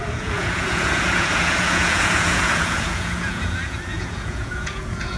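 Small waves washing onto a sandy beach, with one wash swelling in the middle, and wind rumbling on the microphone.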